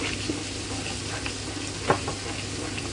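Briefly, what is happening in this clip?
Garlic cloves frying in mustard oil with a steady sizzle, while a wooden spatula stirs them, scraping and tapping against the pan.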